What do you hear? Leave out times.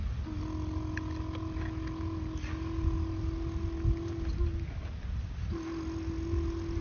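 A child humming a steady, even-pitched engine drone for a toy truck and excavator, held with two short breaks, over a low rumble.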